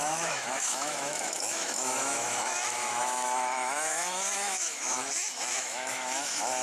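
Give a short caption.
Small two-stroke engines of several radio-controlled buggies racing, their pitch rising and falling over and over as they accelerate and lift off through the corners.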